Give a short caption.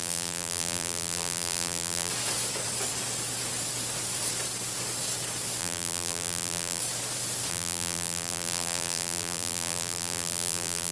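Pencil painting machine running: a steady, even hiss over a low constant hum.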